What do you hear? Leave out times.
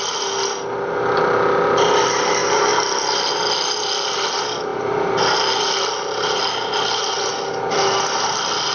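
Spindle roughing gouge cutting a spinning wood spindle on a lathe, a steady shaving sound as the blank is tapered, over the lathe's steady hum.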